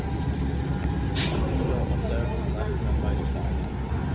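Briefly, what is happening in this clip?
Rear-loader garbage truck's engine running low and steady.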